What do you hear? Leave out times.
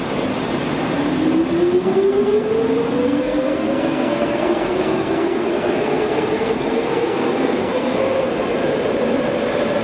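Stockholm metro C-series train pulling out of the station.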